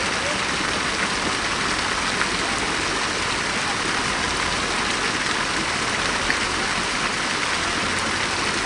Fontaine square Louis XIII Paris
Place des Vosges - Paris
Square Louis XIII
Paris, France, 6 April 2011